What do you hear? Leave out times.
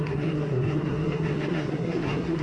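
Fillet knife scraping and cutting along a sail catfish on a metal table: a run of faint, irregular scratches and ticks over a steady low hum.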